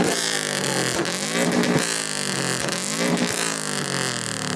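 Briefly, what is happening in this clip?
Car engines revved hard over and over.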